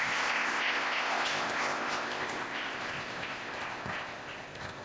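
Audience applauding, dying away gradually over the few seconds.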